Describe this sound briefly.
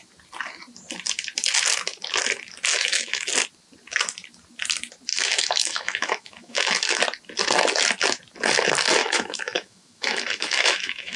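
Clear plastic packaging bags crinkling as hands handle and open them.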